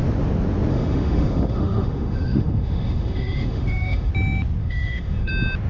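Wind buffeting the microphone in flight, with a paragliding variometer beeping from about two seconds in: about ten short beeps whose pitch climbs and then drops back near the end, the vario's climb tone signalling rising air.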